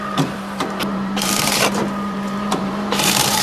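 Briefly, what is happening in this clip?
Morsø EH electro-hydraulic mitre guillotine running: a steady hum.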